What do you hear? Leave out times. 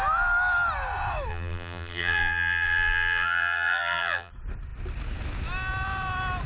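Riders on a reverse-bungee slingshot ride screaming as they are flung and bounced, a long string of high-pitched screams one after another with short breaks between, over a steady low wind rumble on the microphone.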